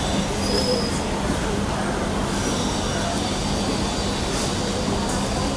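Steady, loud street noise with a constant low hum and a few brief high-pitched squeals.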